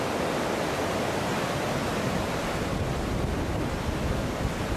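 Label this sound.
river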